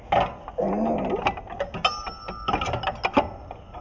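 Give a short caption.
Sharp metallic clicks and clanks of steel brackets, bolts and tools being handled while trash whippers are fitted to a planter row unit.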